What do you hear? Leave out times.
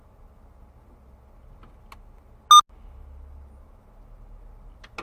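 A car sideswiping a parked car: a low vehicle rumble.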